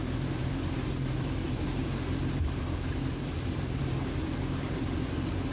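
A motorboat's engine running steadily at cruising speed, a low even hum with wind and water noise over it. A brief low knock about two and a half seconds in.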